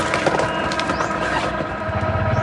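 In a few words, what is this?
motor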